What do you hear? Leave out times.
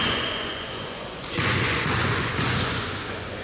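Basketball shoes squeaking on a hardwood gym floor.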